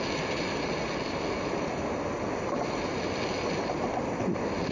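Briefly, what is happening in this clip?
Kayak paddle strokes in calm water: a few short splashes and drips.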